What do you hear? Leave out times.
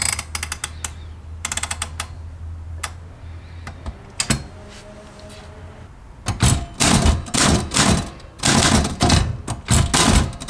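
Manual typewriter being typed on.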